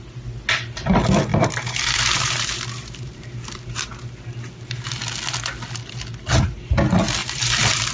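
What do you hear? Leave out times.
White floam slime packed with foam beads being squeezed, poked and stretched by hand: a crunchy crackling of beads rubbing and popping.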